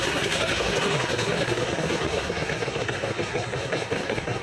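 Long-shaft outboard motor of a wooden boat running with a loud, rapid, steady clatter, its propeller lifted clear of the water. The motor has failed to push the boat along.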